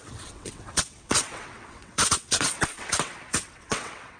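Rocket firecrackers going off: about a dozen sharp cracks and pops in an irregular string, bunched closest together in the middle of the run.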